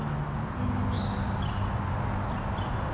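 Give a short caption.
Woodland insect chorus: a steady high-pitched insect drone.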